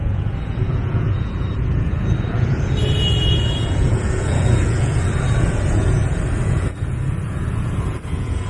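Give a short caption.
Dense motorbike and scooter traffic heard from a moving motorbike: a steady low rumble of small engines, tyres and wind.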